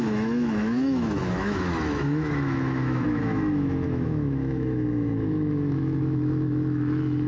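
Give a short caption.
Snowmobile engine running under load, its pitch rising and falling with the throttle.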